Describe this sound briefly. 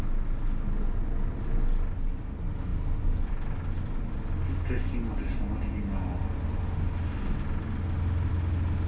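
Hino Poncho small bus's four-cylinder diesel engine heard from inside the cabin. It runs unevenly as the bus slows.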